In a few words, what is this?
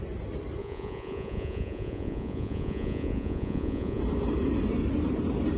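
freight train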